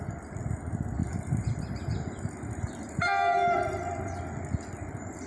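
EMD diesel locomotive's air horn sounding a chord of several tones in short blasts: a brief one ending just after the start, and a louder one lasting about a second, about three and a half seconds in.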